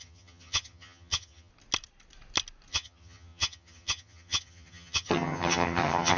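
Paintball marker firing single shots, about ten sharp cracks at roughly one every half second. About five seconds in, a denser, louder sound comes in over them.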